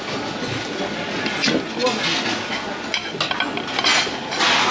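A metal cheese knife clicking and scraping against a slate serving board and a china plate as a slice of soft cheese is cut and lifted onto the plate, with two sharp clinks standing out in the middle. Behind it runs a steady hum with distant voices.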